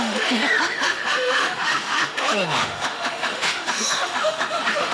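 Several people laughing and giggling in bursts, with one voice sliding down in pitch about two and a half seconds in.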